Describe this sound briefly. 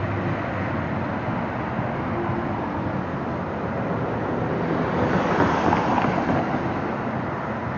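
City bus at a stop.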